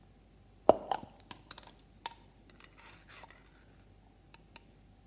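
Metal spatula clicking and scraping against a glass jar and glass test tube while a few grains of sugar are scooped out and dropped in. A sharp click about a second in, then scattered light ticks and a short scrape with faint ringing.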